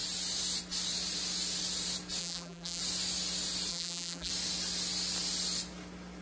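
Aerosol spray adhesive hissing from a can in several long bursts with short breaks, stopping about six seconds in, as the glue is sprayed onto the slate to hold the pool table cloth.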